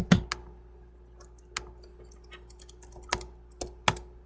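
Computer keyboard keys clicking: three quick presses near the start, then a few single keystrokes spread through the rest, with a faint electrical hum underneath.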